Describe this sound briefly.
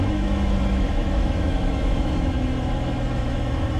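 Honda CB223S's 223 cc air-cooled single-cylinder engine running steadily at cruising speed, heard from the rider's seat.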